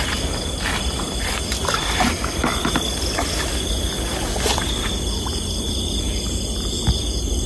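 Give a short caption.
Crickets trilling steadily at night, with footsteps and rustling through tall grass and a few sharp clicks from handling.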